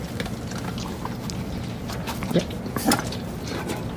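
German shepherd puppy making faint sniffing and snuffling noises with her nose, with two short louder sounds about two and a half and three seconds in.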